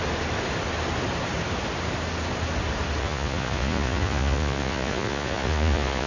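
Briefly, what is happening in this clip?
Heavy rain falling on forest leaves, a dense steady hiss.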